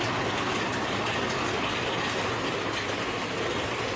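Big Thunder Mountain Railroad mine-train roller coaster running along its track through a tunnel, a steady rolling noise of the wheels on the rails.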